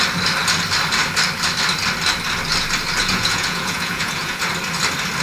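Ribbed steel roll-up door rolling open: a steady low hum with a light, even rattle of the slats.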